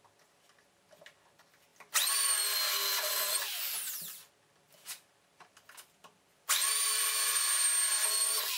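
Electric drill in a drill stand boring holes in a spruce board with a Forstner bit: two runs of about two seconds each, the motor's steady whine falling away as it spins down after each run, with a light click between them.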